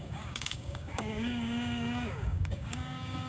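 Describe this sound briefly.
Small electric gear motors of a toy remote-control XCMG excavator whining as it swings and moves its boom and arm, in two steady runs that each wind down as they stop. A brief burst of loud clicking comes just before the first run.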